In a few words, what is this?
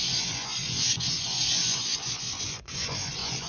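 drawing on paper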